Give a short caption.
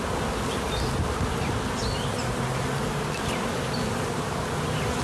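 Honey bee colony buzzing steadily from an open hive, with occasional faint clicks of wooden frames being handled.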